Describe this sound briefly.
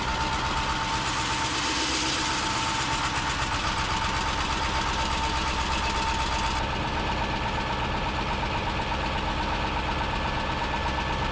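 Freshly rebuilt Ford 7.3 L Powerstroke V8 turbodiesel running on an engine stand just after its first start.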